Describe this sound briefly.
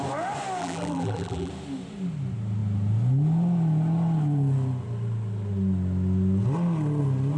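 Supercar engines revving and accelerating in three separate clips, the pitch climbing and falling repeatedly as the throttle is blipped.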